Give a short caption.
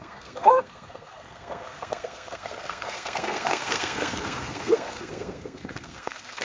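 Dogs splashing and running through shallow water.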